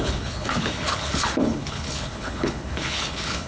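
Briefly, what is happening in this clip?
Plastic air intake duct and air box parts being handled and fitted back in place by hand.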